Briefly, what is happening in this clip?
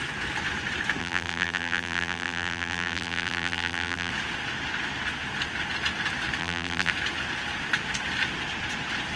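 Heavy rain pouring steadily, with scattered sharp ticks of drops hitting close by.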